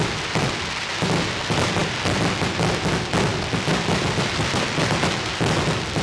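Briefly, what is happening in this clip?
A fireworks display at full intensity.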